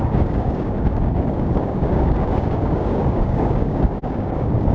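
Strong wind buffeting the microphone, a steady low rumbling noise, with a momentary break about four seconds in.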